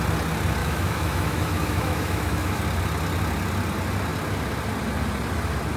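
JR Shikoku 2700 series diesel multiple unit standing with its engines idling: a steady low hum under an even hiss.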